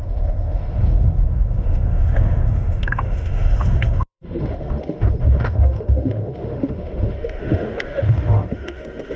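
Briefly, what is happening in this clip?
Muffled underwater sound picked up by a camera below the surface.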